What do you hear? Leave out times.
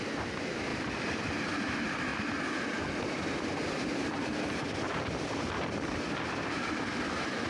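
Container freight train running through at speed: a continuous rumble and clatter of wagon wheels on the rails.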